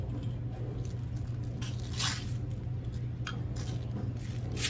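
Salt poured from a small bowl pattering onto a raw pork roast in a plastic slow-cooker liner: two brief soft hisses, one about one and a half seconds in and one near the end, over a low steady hum.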